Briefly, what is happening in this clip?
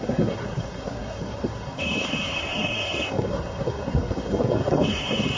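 Diesel engine of a JCB 3DX backhoe loader working, with a tractor engine running alongside.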